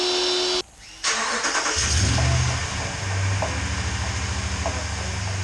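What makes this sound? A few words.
truck engine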